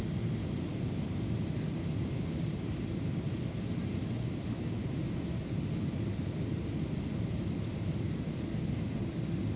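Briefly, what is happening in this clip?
Steady low rumble of engine and airflow noise inside the cabin of a Boeing 777-300ER descending on final approach with its flaps extended.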